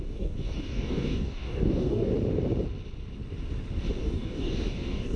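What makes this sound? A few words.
wind noise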